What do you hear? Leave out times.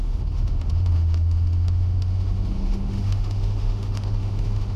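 BMW M140i xDrive's 3.0-litre turbocharged straight-six heard from inside the cabin, pulling steadily at moderate revs, over a steady hiss of tyres on wet tarmac.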